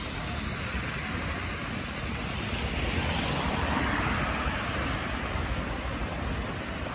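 Car tyres hissing on a wet street as cars pass close by, the hiss swelling about three and a half seconds in, over a steady low rumble of city traffic.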